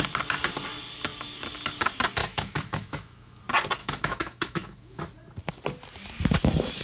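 Light, irregular clicks and taps of hard plastic Littlest Pet Shop toy figures being hopped and handled on a wooden floor, preceded by a short vocal sound at the very start.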